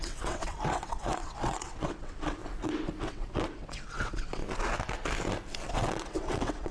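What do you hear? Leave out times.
Frozen shaved ice with a passion fruit topping being bitten and chewed: a continuous run of sharp, crackling crunches.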